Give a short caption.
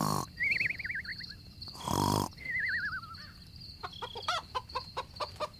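Farm animal ambience.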